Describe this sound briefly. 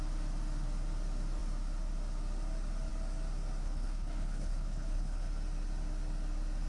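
Diesel engine of a Hamm 3410 single-drum roller running steadily, a deep even rumble as the roller works loose soil.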